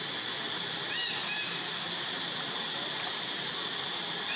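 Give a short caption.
Steady high drone of forest insects, with a few short, high, squeaky animal calls.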